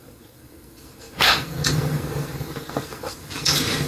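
A sharp knock about one and a half seconds in, then rustling and shuffling as a person shifts position on a bed close to the microphone, with another smaller knock near the end.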